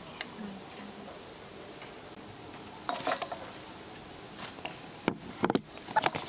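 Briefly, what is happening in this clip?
Sliced green peppers scraped off a wooden chopping board into a stainless steel bowl of chopped vegetables.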